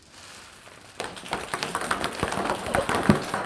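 A shower of ping pong balls landing and bouncing, a dense clatter of quick light clicks that starts about half a second in.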